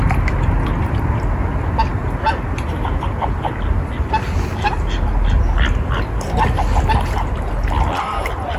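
Ducks and swans on a pond calling: scattered short quacks and honks, one after another, over a low steady rumble.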